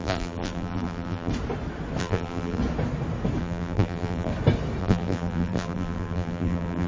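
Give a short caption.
Passenger express coaches rolling into a station: a steady low rumble of the wheels on the track, broken by irregular clicks and clacks as they pass over rail joints.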